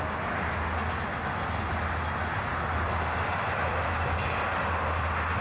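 KiHa 48 diesel railcar approaching along the track: a steady low engine drone with wheel-and-rail noise, growing a little louder from about two and a half seconds in.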